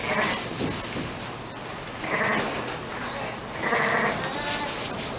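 Sheep bleating: three short calls about a second and a half apart.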